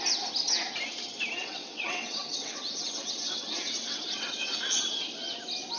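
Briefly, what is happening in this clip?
Birds chirping and calling in many short high notes.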